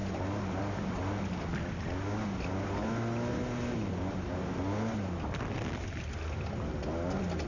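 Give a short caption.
Arctic Cat Wildcat side-by-side's engine pulling the machine along, revving up and easing off again and again.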